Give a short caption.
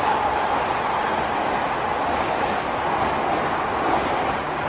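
Odakyu Romancecar limited express electric train running past along the platform, a steady loud noise of wheels on rail and running gear as the cars go by.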